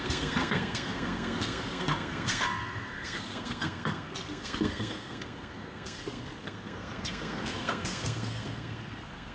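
Toilet-paper production machinery running: a steady mechanical hum with many irregular sharp clicks and knocks, which thin out about eight seconds in.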